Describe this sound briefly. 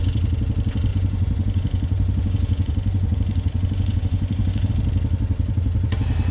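ATV engines running.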